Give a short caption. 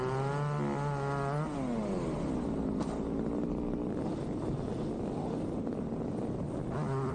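Chainsaw running at high revs with its pitch wavering as it cuts, in two long stretches. Between them a steadier, lower engine note holds.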